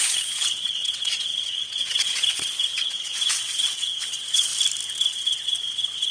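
An insect trilling steadily at one high pitch, with dry leaves and grass rustling now and then, loudest just after the start.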